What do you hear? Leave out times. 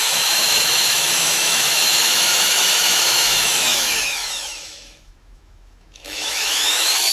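Electric drill spinning a cup brush against the rusty steel of end-cutting pincers held in a vise, scrubbing off rust.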